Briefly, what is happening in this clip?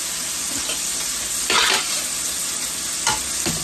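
Fried rice sizzling in a stainless steel sauté pan as a metal spatula stirs and scrapes it.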